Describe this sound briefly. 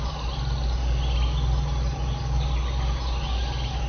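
Outdoor background: a steady low rumble with birds chirping here and there.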